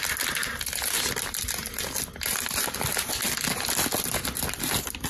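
Plastic wrapper of a trading-card cello pack crinkling and tearing as it is ripped open by hand: a dense run of sharp crackles, the loudest about four seconds in.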